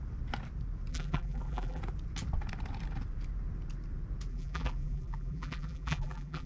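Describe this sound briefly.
Irregular small clicks, taps and rattles of a screwdriver and small metal and plastic parts handled during a graphics-card teardown, over a low steady hum.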